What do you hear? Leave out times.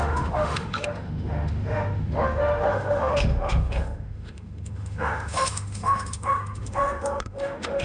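A dog whining and yipping in repeated pitched calls, mixed with clicks and clanks from a stainless-steel kennel door being handled.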